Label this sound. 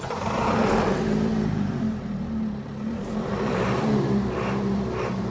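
generator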